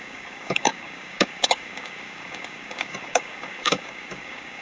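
Computer mouse clicking: about ten sharp, irregular clicks, some in quick pairs, as sketch profiles are selected one after another.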